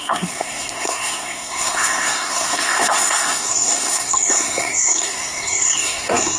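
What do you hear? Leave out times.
Irregular wooden knocks and clatters as long poles are handled and set against a lean-to shelter frame. Woodland birdsong runs underneath, including two runs of high, thin repeated notes.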